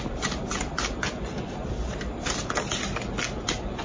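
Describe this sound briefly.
A deck of tarot cards being shuffled by hand: faint, irregular runs of light card clicks and flicks with short pauses.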